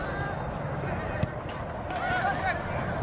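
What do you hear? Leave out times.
Outdoor soccer match sound: players and sideline spectators shouting across the field.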